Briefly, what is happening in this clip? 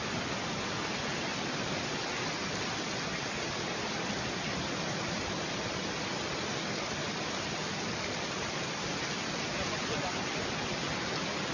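Floodwater rushing in a torrent through a street: a steady, even rush of fast-moving water.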